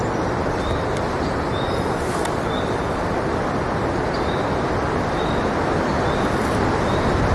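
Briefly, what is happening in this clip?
Woodland outdoor ambience.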